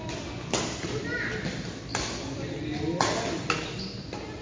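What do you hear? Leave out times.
Badminton rackets striking a shuttlecock in a doubles rally.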